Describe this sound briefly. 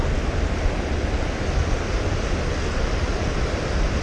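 Ocean surf washing up a sandy beach: a steady hiss of waves.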